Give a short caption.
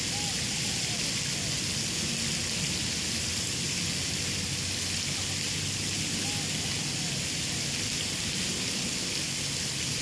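Water fountain splashing: a steady, even hiss of falling water.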